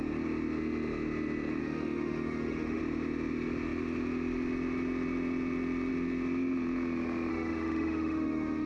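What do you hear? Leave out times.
Honda CB300F single-cylinder engine running at a steady cruise, heard from on the bike.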